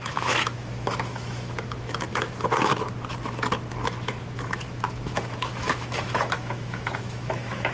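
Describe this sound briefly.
Hands handling a mini quadcopter and its clear plastic packaging.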